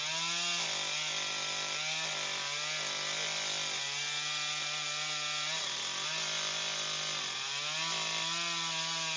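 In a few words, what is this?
chainsaw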